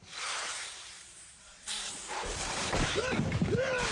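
A snake's loud hiss that fades over about two seconds, then a sharp knock about three seconds in, followed by a voice crying out in short rising-and-falling yelps as the snake strikes.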